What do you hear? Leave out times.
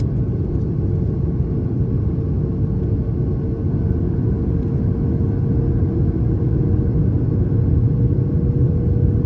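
Steady low roar of a jet airliner's cabin on approach: engine and airflow noise heard from a seat over the wing.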